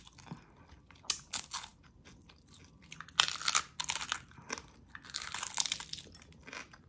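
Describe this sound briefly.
Close-miked chewing and crunching of crisp fried milkfish (daing na bangus), bitten from the fried head piece. Irregular crunches.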